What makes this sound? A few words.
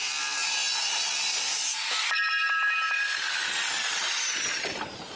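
angle grinder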